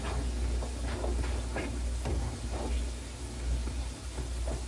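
Cubed potatoes sizzling as they fry in a skillet, with a spatula scraping and tapping the pan every half second or so as they are stirred.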